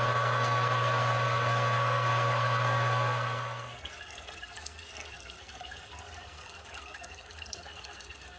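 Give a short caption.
Small electric pump humming steadily while wort rushes and splashes into a glass carboy.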